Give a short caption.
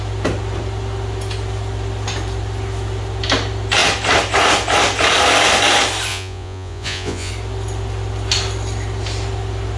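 Hand tools working metal on an ATV's front suspension: scattered clicks and clinks.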